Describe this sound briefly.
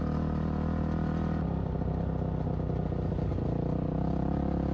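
Yamaha YZ400F four-stroke single-cylinder engine on a three-wheeler conversion, running under load while ridden.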